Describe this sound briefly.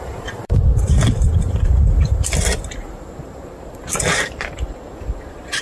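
Stray cats crunching dry kibble from a bowl.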